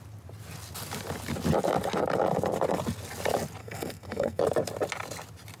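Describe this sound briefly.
A microfiber cloth rubbing over a car's plastic interior trim, along with a plastic bag being handled, crinkling and rustling, and scattered small knocks and clicks.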